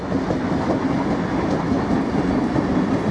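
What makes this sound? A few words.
train carriages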